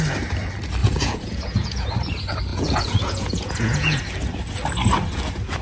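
Two dogs play-fighting and chasing each other across a lawn: irregular soft thumps and scuffs of running paws on grass, with two short low growls, one at the start and one about three and a half seconds in.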